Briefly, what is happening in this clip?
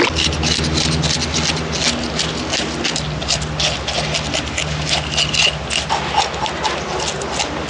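Kayak paddling on a lake: water trickling and dripping off the paddle, with irregular small splashes and louder wash at a couple of strokes.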